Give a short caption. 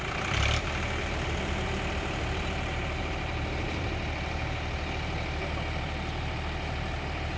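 Eicher 551 tractor's three-cylinder diesel engine running steadily at idle.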